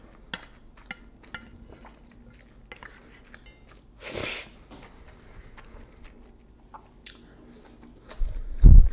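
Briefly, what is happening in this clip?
Close-miked eating of cold chewy noodles: short slurps, chewing and light clicks of chopsticks against a small metal bowl.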